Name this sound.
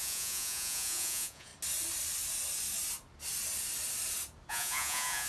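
spray can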